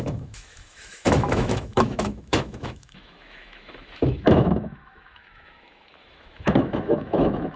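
Wooden boards and plastic toolboxes knocking and thunking as they are dropped and set down in a pickup truck's plastic bed liner. The knocks come in clusters: at the start, from about a second in, around the middle, and again near the end.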